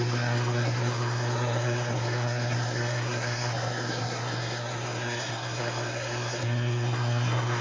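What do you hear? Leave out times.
Oliver bandsaw running and cutting a wooden fence picket held in a jig.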